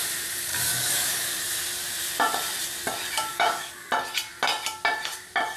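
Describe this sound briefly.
Hot oil with fried mustard seeds and asafoetida hissing and sizzling as it is poured from a steel pan onto cut raw mango.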